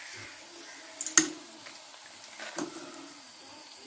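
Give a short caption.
Pappadams deep-frying in hot oil in a wok-like pan: a bubbling hiss that swells and fades.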